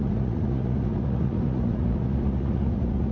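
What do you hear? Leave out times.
Caterpillar C15 diesel of a Peterbilt 389 semi truck running on the road.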